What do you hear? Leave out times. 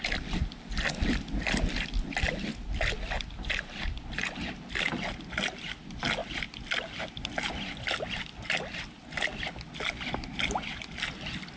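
Water slapping and splashing against the hull of a small drifting boat in quick, irregular slaps over a low rumble.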